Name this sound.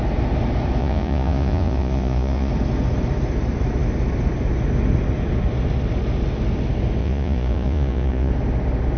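diesel locomotive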